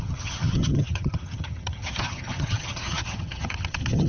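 Pages of a large picture book being turned and handled: crisp paper rustling and crackling, with a soft low thump about a second in and another near the end as the pages and book settle.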